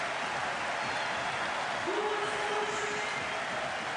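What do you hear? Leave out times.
Large stadium crowd cheering and applauding a rugby try.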